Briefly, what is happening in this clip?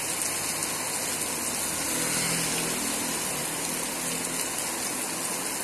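Heavy typhoon rain pouring down, a steady dense hiss of rain on the street.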